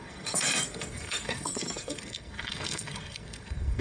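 Steel log chain clinking and rattling in several sharp metallic jangles, the loudest about half a second in. A low rumble comes in near the end.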